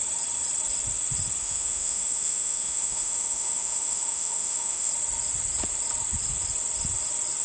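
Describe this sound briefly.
Insects trilling without a break in a high, continuous drone.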